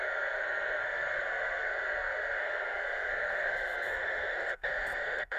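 27 MHz CB radio's speaker hissing with static, its squelch open after a call for a radio check, with no station answering; the hiss is steady and loud and drops out briefly twice near the end.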